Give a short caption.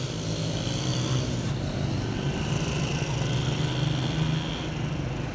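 Street traffic.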